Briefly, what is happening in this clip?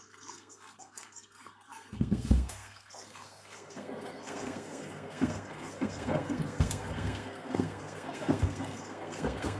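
Candy front-loading washing machine on its final rinse: water running and sloshing in the drum over a steady low motor hum.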